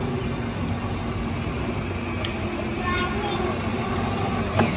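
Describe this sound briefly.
Children's battery-powered ride-on toy car driving across a concrete floor, its electric motor giving a steady low hum and whine.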